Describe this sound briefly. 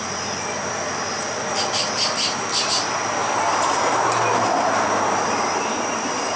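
Steady, high-pitched chorus of insects.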